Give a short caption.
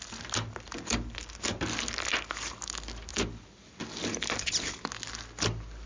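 Pink glitter slime being kneaded, squeezed and stretched by hand, giving off sticky crackling and clicking sounds in three long runs with quieter pauses between.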